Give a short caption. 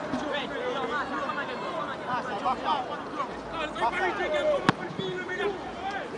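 Several voices on the football pitch shouting and chattering at once.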